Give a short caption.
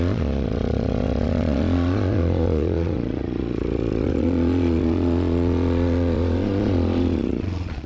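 Motorcycle engine running under way.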